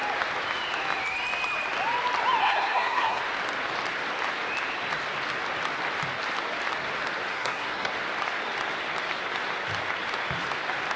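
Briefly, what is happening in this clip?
Arena audience applauding steadily, with a few cheers and whistles.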